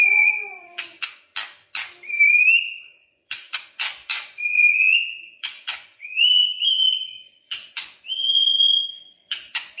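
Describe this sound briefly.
White-rumped shama calling.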